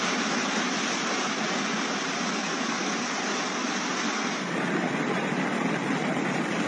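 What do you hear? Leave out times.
Loud, steady storm noise of typhoon wind, rain and fast-flowing floodwater on phone microphones.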